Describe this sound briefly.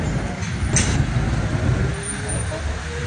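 City street traffic: the engines of buses and jeepneys running, a steady low rumble, with faint voices of passers-by.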